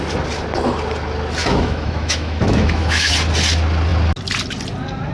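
Sharp knocks as a car battery is handled and set down on paving stones: one at the start, then two more about a second and a half and two and a half seconds in. A low rumble runs under the last two and cuts off suddenly a little after four seconds.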